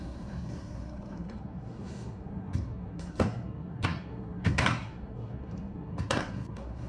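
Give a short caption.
Hot Wheels plastic track pieces and toy cars being handled: scattered sharp plastic clicks and knocks.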